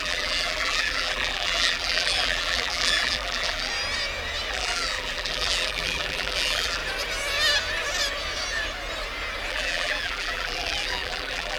Bempton, UK - Kittiwake soundscape ...
Kittiwake soundscape ... RSPB Bempton Cliffs ... kittiwake calls and flight calls ... guillemot and gannet calls ... open lavalier mics on the end of a fishing landing net pole ... warm ... sunny morning ...
Bridlington, UK, 22 July 2016